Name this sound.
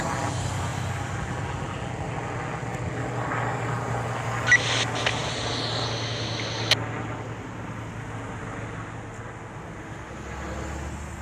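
helicopter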